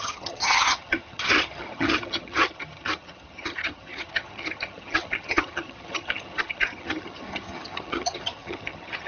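Close-miked chewing and biting of Panda Express food: wet mouth clicks and smacks throughout, with louder crunches about a half and one and a half seconds in.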